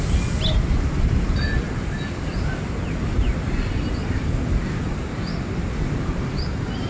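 Outdoor ambience: small birds giving scattered short chirps over a steady low rumble of background noise.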